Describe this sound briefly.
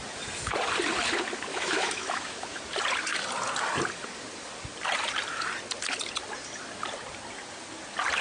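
Shallow water splashing and trickling in a series of short, irregular bursts.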